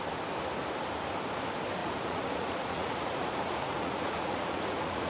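Small rocky mountain creek rushing steadily over boulders and a little cascade.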